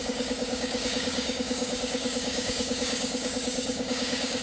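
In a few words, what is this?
gas torch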